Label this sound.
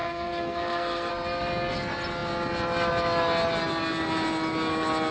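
model plane engine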